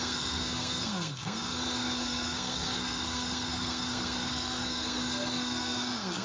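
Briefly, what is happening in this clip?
Countertop blender motor running steadily while blending a thick batter.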